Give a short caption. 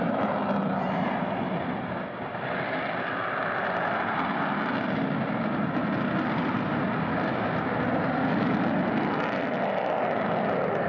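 Avro Vulcan XH558's four Rolls-Royce Olympus turbojets as the delta-wing bomber climbs steeply away and banks overhead.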